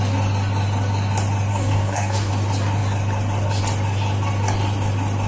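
A steady low hum, with a few faint, light clicks as boiled chickpeas are dropped into puris on a plastic plate.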